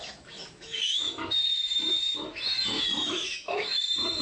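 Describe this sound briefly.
A young piglet being held and handled grunts and gives short squeals.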